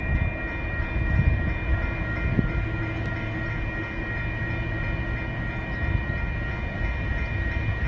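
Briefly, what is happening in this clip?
TasRail TR17 diesel locomotive's horn sounding as it approaches a level crossing.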